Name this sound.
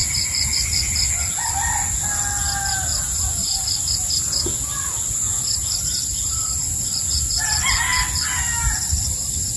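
rooster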